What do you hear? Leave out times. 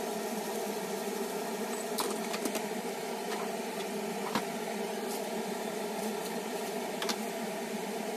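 Sliced garlic frying gently in olive oil in an aluminium frying pan on a gas stove: scattered small pops and ticks over a steady hum, sped up fourfold.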